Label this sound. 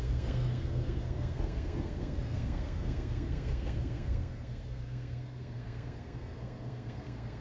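cable car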